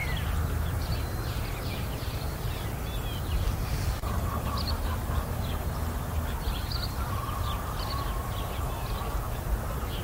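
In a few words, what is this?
bird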